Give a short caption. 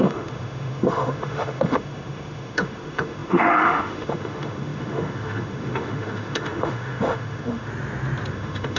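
Scattered metallic clicks and taps of a ratchet and wrench on rear brake caliper bolts as they are tightened to 20 foot-pounds.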